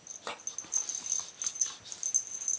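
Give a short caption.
A Rottweiler play-wrestling with a cat.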